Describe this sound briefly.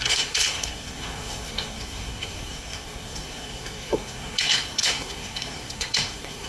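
Small sharp metallic clicks and ticks in scattered short clusters as motherboard standoffs are screwed by hand into the threaded holes of a steel PC case.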